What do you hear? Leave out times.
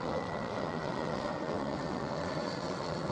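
Airbus A321-200 jet airliner on approach with gear down, its engines running with a steady loud rush and a high whine that slowly falls in pitch as it passes.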